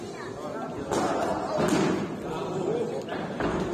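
Kickboxing kicks and punches landing with sharp smacks: two loud ones a little under a second apart near the middle, amid voices shouting.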